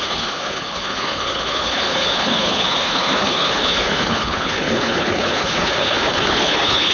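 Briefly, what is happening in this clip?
Vintage 1970s Rivarossi HO-scale 2-8-4 Berkshire model steam locomotive, freshly serviced, running around the layout.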